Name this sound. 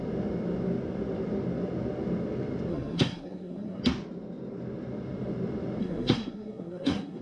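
treadle hammer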